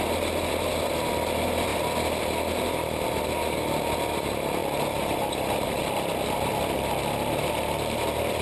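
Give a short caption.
Mini-dwarf race car's small engine running steadily under load, heard from a camera mounted on the car, its pitch rising and falling slightly as the throttle changes.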